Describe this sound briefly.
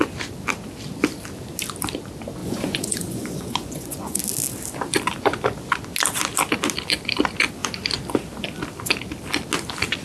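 Close-miked chewing of chocolate strawberry sand cake that is not yet fully thawed. Its icy layers crunch like thin ice in many quick, sharp crunches and clicks.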